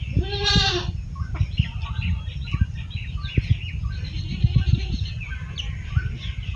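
A single drawn-out animal call about half a second in, rising then falling slightly in pitch. Scattered high chirps from small birds or chicks run throughout over a low rumble with occasional thumps.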